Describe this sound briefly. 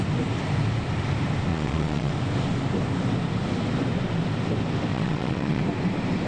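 Steam-hauled passenger train passing: LMS Black 5 4-6-0 No. 44871 with its coaches.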